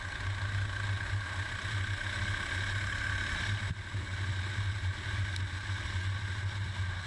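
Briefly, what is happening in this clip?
Four-stroke racing kart engine running hard under load on track, heard close up on the kart, easing off briefly a few times.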